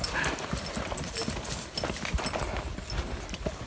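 Footsteps walking on a dry dirt trail: irregular light crunches and taps, over a low rumble.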